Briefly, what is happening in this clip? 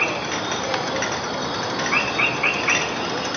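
A bird calling.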